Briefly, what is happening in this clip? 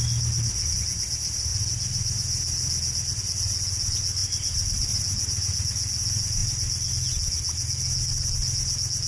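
Steady, high-pitched chorus of insects, unbroken throughout, over a low rumble, with a few faint short chirps.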